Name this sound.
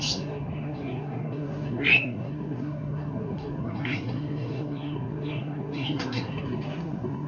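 budgerigar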